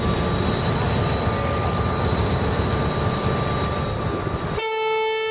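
Irish Rail 201 Class diesel locomotive running slowly with a steady rumble as it hauls a container train in. About four and a half seconds in it sounds its horn, one steady held note that carries on past the end.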